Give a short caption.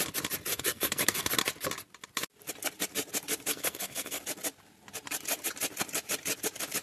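Bottle gourd being grated on a flat hand grater.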